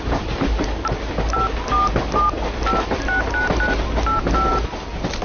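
Mobile phone keypad tones: about ten short two-note beeps as a number is keyed in, over the steady low rumble and faint clatter of a moving train carriage.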